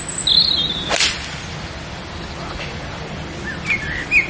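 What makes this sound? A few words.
golf shot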